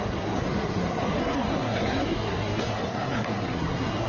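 Train running along the tracks: a steady rumble with a few faint sharp ticks.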